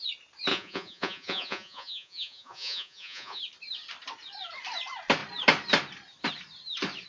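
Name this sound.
rooster, hammer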